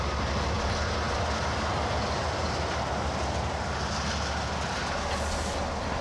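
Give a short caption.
Loaded tank cars of a freight train rolling past close by: a steady rumble and clatter of steel wheels on the rails.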